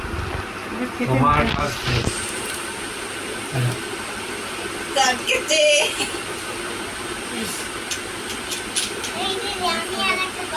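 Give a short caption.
Short, scattered bits of quiet talk, children's voices among them, over a steady background hiss.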